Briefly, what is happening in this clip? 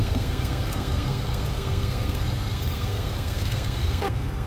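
A steady low mechanical rumble.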